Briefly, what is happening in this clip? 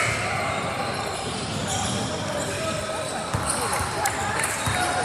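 Indistinct chatter from spectators echoing in a gymnasium.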